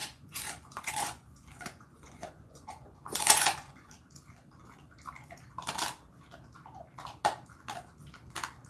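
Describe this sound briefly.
A Jindo dog crunching and chewing a dried chicken foot.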